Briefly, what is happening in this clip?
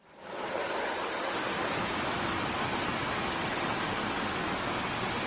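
Steady heavy monsoon rain, a continuous hiss of falling water.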